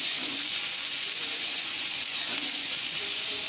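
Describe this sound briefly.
Chopped onions sizzling in hot oil in a steel kadai, a steady hiss.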